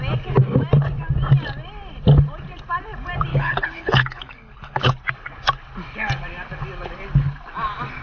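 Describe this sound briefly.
Water sloshing and splashing against a camera held at the water's surface as swimmers move through the water, with many short sharp splashes and a recurring low rumble. Faint voices come through in between.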